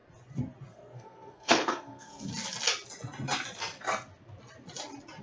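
Trading cards and foil card packs being handled: a sharp crackle about two seconds in, then several short bursts of crinkling and clicking.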